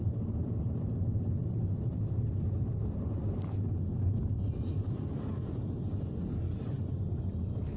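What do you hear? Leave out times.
Steady low rumble of a car driving along a main road, engine and tyre noise together.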